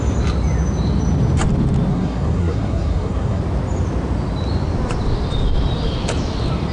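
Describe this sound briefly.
A shovel digging into dry garden soil, giving a few sharp scrapes or strikes.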